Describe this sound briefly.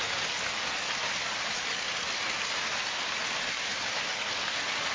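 Steady rushing noise of a tsunami flood surging through a town, carrying wreckage of houses.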